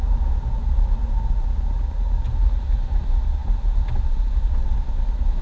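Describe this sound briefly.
Steady low rumble of a car driving at highway speed, heard from inside the cabin: engine and road noise.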